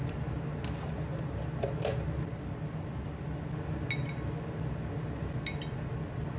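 A metal spoon and utensils clinking and knocking against a ceramic plate a handful of times. The loudest knock comes about two seconds in, and two short ringing clinks follow later. A steady low hum runs underneath.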